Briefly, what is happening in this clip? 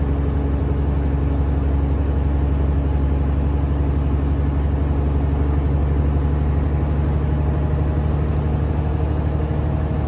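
A 1981 ex-China Motor Bus ML1's diesel engine and Voith DIWA 851 three-speed automatic gearbox running steadily while the bus cruises, heard from inside the passenger cabin. There is a strong low drone under a faint, slowly drifting whine, along with road noise.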